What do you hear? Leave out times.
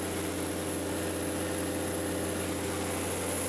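Generac MD600 600 kW diesel generator set running steadily, its Doosan P222FE V12 diesel engine holding an even, unchanging drone.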